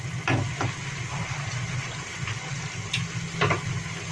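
A few sharp clicks of a spatula knocking against the wok, one about half a second in and more near the end, over a faint steady low hum from the stove.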